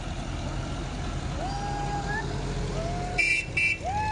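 Vintage tractor engine running with a steady low rumble as the tractor drives past. About three and a half seconds in come two short loud horn toots, and a few short wavering tones rise at their ends.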